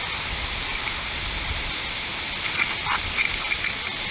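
Two striped skunks squabbling over food, with a quick run of about half a dozen short, sharp territorial sounds about three seconds in. Under them is a faint steady hiss.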